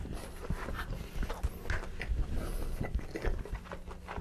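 Close-miked chewing of pizza with a full mouth: wet mouth sounds and scattered sharp clicks, the loudest about two seconds in.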